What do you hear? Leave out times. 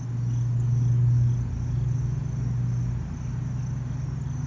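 Crickets chirring steadily in the background.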